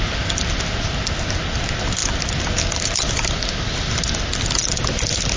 equipment used: Olympus LS-10 w/ contact mic and aluminum foil
A recording of a wet snow falling on a second storey balcony.